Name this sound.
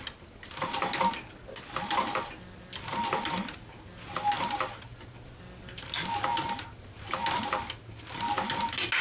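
engine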